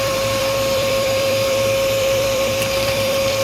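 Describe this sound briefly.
Vacuum cleaner motor running steadily with a high whine, its hose sucking up small debris from carpet.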